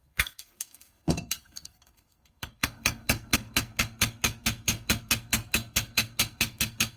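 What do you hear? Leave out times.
Small hammer tapping the pivot end of a steel pocket knife on a small anvil, peening the pivot pin over.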